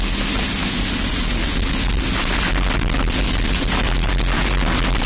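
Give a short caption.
Racing kart's single-cylinder Briggs & Stratton Animal four-stroke engine running at racing speed, heard from an onboard camera with heavy wind rush over the microphone.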